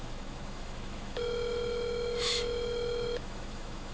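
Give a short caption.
Telephone ringback tone, the ringing a caller hears while the called phone rings unanswered.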